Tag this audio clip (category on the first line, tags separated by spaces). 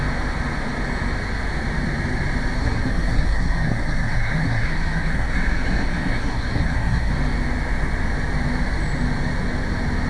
Soundscapes > Nature
phenological-recording nature sound-installation